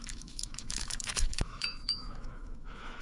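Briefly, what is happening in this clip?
Metal climbing gear (carabiners and protection on the rack) clinking and jangling against itself as a climber moves: irregular light metallic clicks.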